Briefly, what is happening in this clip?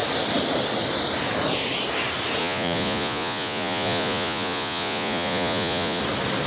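Pressure-washer jet rinsing rock and grit off a car wheel.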